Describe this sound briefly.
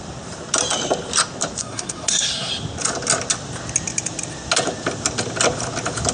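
Socket ratchet and extension clicking and metal tools clinking while the strut tower bar bolts are loosened, with irregular sharp clicks and taps throughout.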